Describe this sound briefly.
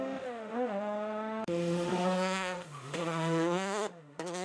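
Historic rally car engines at full throttle on a tarmac stage, starting with a 1974 Ford Escort Mk1 in a hairpin. Over several passes the revs climb and drop sharply again and again with gear changes and lifting off.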